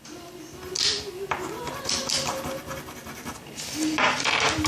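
A small toy pen scratching over paper on a wooden tabletop as it colours, with several sharp taps and scrapes, the densest cluster near the end.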